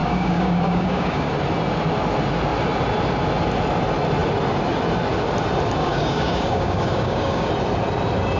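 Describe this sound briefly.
A tram running past on a city street, with steady traffic noise.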